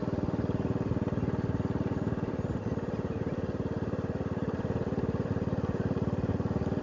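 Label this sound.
motorcycle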